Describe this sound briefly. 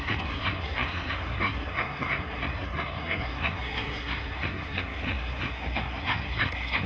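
Canadian Pacific 2816, a 4-6-4 Hudson steam locomotive, running past with its train: steam hissing over a steady clicking of wheels on the rails.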